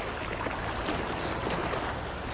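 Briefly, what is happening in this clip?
Sea waves washing in over shoreline rocks.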